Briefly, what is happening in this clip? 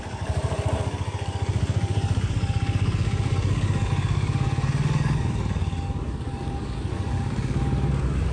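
Vehicle engines running and rumbling at a railway level crossing, with low pulsing engine throb.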